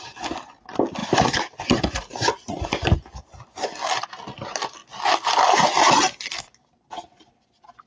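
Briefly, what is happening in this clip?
Cardboard blaster box of 2020 Donruss football cards being torn open along its perforated end flap.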